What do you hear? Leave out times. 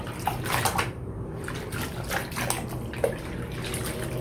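A cloth dish towel being rubbed, squeezed and wrung by hand in soapy water in a plastic basin.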